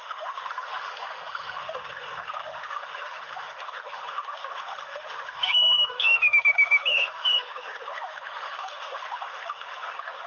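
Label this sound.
thrush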